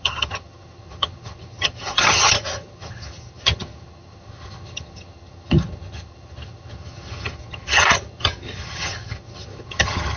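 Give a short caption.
Clicks and knocks of a TriggerShot powder-actuated nailer being handled and reloaded: the breech opens, the spent cartridge is dumped out, and a new nail and load go in before the breech snaps shut.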